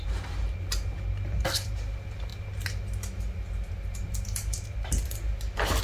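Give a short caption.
Irregular light clicks and taps from objects being handled on a tabletop, over a low steady hum.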